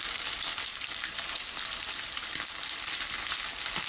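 T-bone steak sizzling in butter in a frying pan: a steady hiss with many small pops and crackles.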